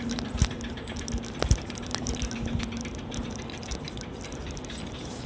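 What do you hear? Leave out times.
Muffled handling noise from a covered camera: cloth rubbing over the microphone.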